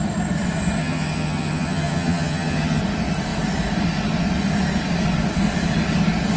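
Airbus AS350 Écureuil helicopter running on the ground at idle, rotor turning: a steady turbine and rotor drone that grows slightly louder near the end.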